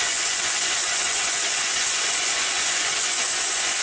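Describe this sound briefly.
Electric mixer grinder motor running steadily at full speed, its blades grinding dried turmeric to powder in a small stainless-steel jar: a continuous high whirring hiss.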